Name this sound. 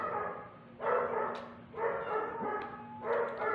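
dog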